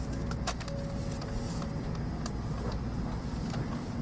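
Busy station platform heard from a Shinkansen train standing at the platform: a steady low hum from the train, with passengers' footsteps and scattered sharp clicks. A faint steady tone lasts about two seconds near the start, and a sharp knock comes at the very end.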